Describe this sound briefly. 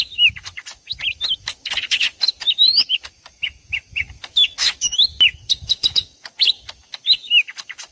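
Two lesser green leafbirds (cucak ijo mini) answering each other in rapid, sharp chirps and twittering phrases, as if fighting, with only brief pauses. The recording is mixed for use as a trapping lure call.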